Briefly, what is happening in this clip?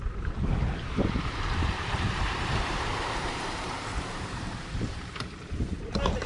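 Wind buffeting the microphone aboard a motorboat, a steady low rumble.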